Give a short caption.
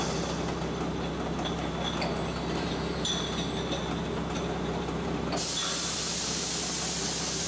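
Isobaric beer bottle filler-capper running: steady motor hum and chain-conveyor rattle, with glass bottles clinking against each other.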